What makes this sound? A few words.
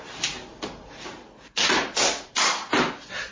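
hand clapping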